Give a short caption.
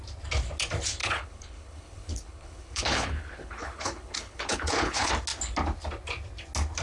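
Clattering as hard objects are handled.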